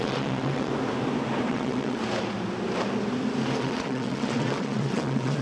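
Motorboat engine running steadily, with the rushing hiss of water and wind and a few brief splashes.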